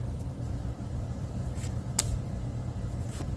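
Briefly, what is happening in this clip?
Pokémon trading cards being handled and flipped through in a hand-held stack, giving a few sharp clicks.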